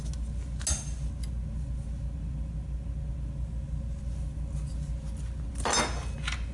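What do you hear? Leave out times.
Light metal clinks over a steady low hum.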